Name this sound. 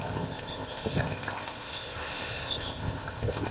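bubbling water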